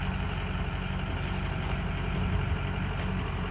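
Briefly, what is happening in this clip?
Ford F450 Super Duty bucket truck's engine idling steadily while the Terex aerial boom is raised, with a few sharp clicks.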